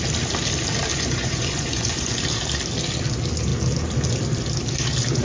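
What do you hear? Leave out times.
Fisher & Paykel WL8060P1 washing machine filling, with water running steadily into the drum.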